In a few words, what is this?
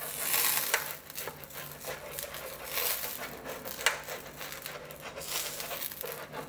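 citrus juicer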